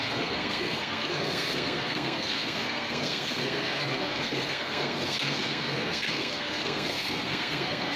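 Paper plate forming machines running on a production line: a steady, dense mechanical clatter, with two sharp clicks a little past halfway.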